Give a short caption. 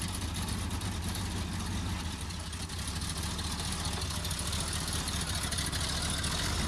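An early Ford Bronco's engine running steadily near idle.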